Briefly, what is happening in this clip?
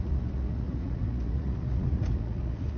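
Steady low rumble of a moving car: road and engine noise.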